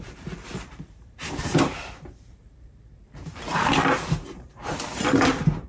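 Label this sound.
plastic bag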